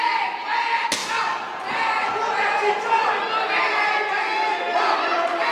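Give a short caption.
Lucha libre crowd shouting throughout in a large hall.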